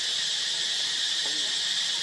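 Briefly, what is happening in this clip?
A steady, high-pitched drone of insects, unbroken throughout.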